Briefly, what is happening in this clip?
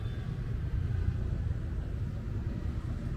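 Steady low rumble of passing road traffic.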